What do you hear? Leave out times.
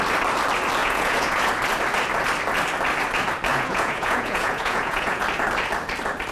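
Audience applauding.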